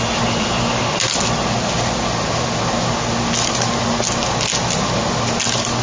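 Short, sharp, crisp clicks and crackles from a wild turkey pecking bread crumbs out of dry grass: one about a second in, then several more close together in the second half.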